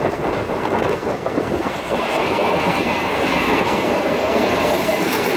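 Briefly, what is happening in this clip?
Passenger train running along the rails, heard from inside a carriage: the steady noise of wheels on track with a dense rattle, with no let-up.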